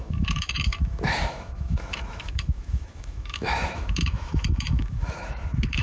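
Irregular small metallic clinks and scrapes as hands work a worm-drive hose clamp and rubber gas hose onto the brass fitting of a propane gas regulator.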